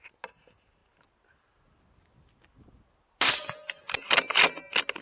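Handling of a bolt-action .308 Win rifle: a quick run of about a dozen sharp metallic clicks and clacks over a little over two seconds, starting about three seconds in, as when the bolt is worked. A couple of faint clicks come near the start.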